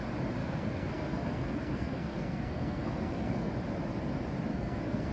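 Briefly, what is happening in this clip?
Ocean surf breaking and washing up a sandy beach, a steady rush of water.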